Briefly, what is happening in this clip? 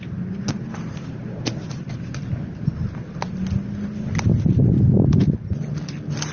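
Dry grass, brush and twigs crunching and crackling underfoot and in the hands as woody debris is gathered and laid into a hugel bed, with many small snaps and rustles.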